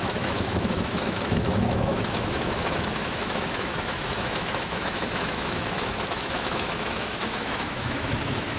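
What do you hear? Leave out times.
Steady rain falling in a thunderstorm.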